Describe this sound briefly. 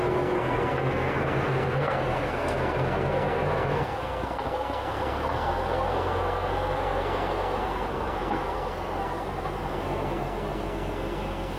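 Hidromek HMK 102B backhoe loader's diesel engine running under load while it drives and pushes soil with its front bucket. The engine note and loudness shift up and down several times.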